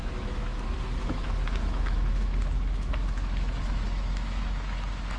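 Wind buffeting the microphone over the steady drone of a vehicle engine while travelling along a road.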